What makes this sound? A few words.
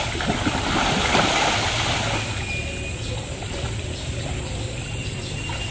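water splash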